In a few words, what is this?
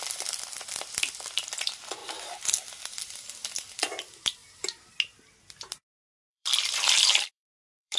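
frying oil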